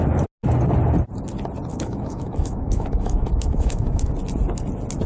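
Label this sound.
dog claws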